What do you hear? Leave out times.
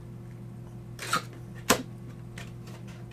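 A small cardboard box handled and opened by hand: scattered sharp clicks and taps of the card flaps and fingers.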